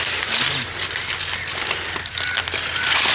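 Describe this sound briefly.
Dry maize leaves and netting rustling in bursts as hands work through a bird net to free caught quail.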